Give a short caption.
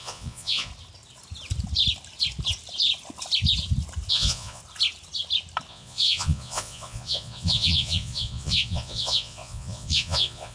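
A litter of puppies eating.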